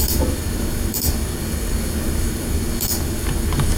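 Three faint computer mouse clicks, about a second or two apart, over near silence, as the run button is pressed to re-run a program.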